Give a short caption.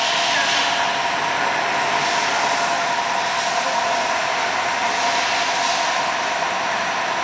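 Steady mechanical drone with a constant high whine and hiss, unchanging in level.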